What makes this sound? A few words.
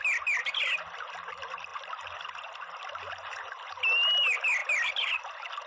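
thrush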